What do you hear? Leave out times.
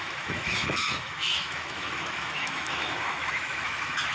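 Flock of Alexandrine parakeets calling together: a dense, steady chatter with harsh screeches on top.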